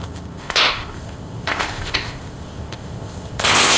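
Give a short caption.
Tarot cards being handled and shuffled: a few short rustles as the deck is gathered.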